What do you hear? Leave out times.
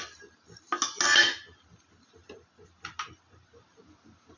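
Steel ladle clinking and scraping against a non-stick kadhai and a serving plate as thick rabri is spooned out, mostly faint.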